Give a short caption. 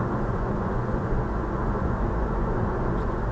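Interior noise of a car cruising: a steady engine drone holding a nearly constant pitch over road and wind noise.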